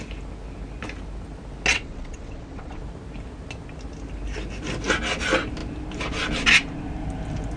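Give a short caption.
Kitchen knife trimming and slicing raw chicken hearts on a plastic cutting mat: scattered cuts, scrapes and knocks of the blade on the board, with wet sounds from the meat.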